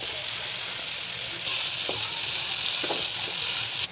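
Minced chicken frying in a non-stick pan, sizzling steadily, with a few light knocks of a wooden spoon against the pan. The sizzle turns sharply louder about one and a half seconds in and cuts off abruptly near the end.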